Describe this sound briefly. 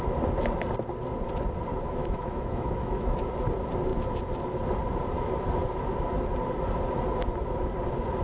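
Wind buffeting an action camera mounted on a road bike riding at speed with a group of cyclists, making a loud, steady rush. A steady hum runs underneath, with a few small clicks.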